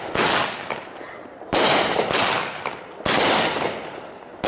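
Consumer aerial fireworks bursting overhead: five sharp bangs at uneven intervals of about half a second to a second and a half, each trailing away over about a second.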